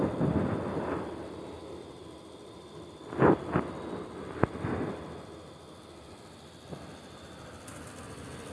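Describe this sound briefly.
Handling noise from a handheld phone.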